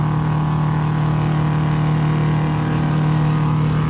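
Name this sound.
diesel engine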